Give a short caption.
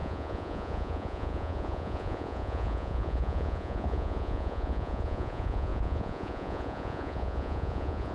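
Steady rush of a small mountain river's flowing water.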